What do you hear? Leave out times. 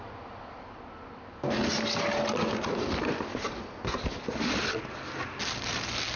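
Packaging being handled.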